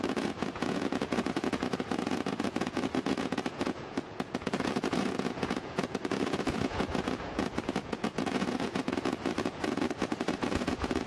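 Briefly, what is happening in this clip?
Aerial fireworks display.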